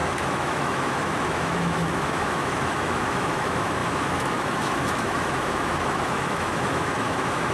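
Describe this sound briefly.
Steady road and engine noise heard inside a moving car's cabin.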